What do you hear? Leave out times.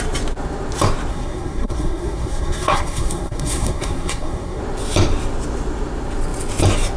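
Chinese cleaver cutting a red bell pepper on a round wooden cutting board: a scatter of light taps and knocks.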